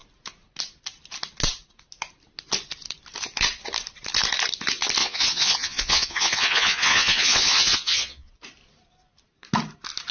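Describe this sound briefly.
Plastic candy wrapper crinkling and tearing as toy-filled lollipops are unwrapped by hand, in long crackly stretches broken by sharp clicks of the plastic shells.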